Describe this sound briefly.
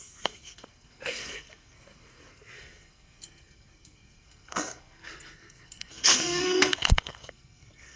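A person's short, breathy vocal bursts, several in a row.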